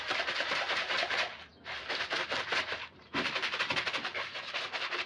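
Pigeon feed mixed with supplements rattling hard inside a plastic container as it is shaken by hand, in four bouts with brief pauses, to coat the feed evenly.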